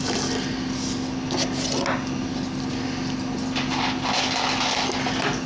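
Small Victorinox pocketknives being handled, opened and set down on a wooden tabletop: light rustling with a sharp click about one and a half seconds in and several more clicks near the end.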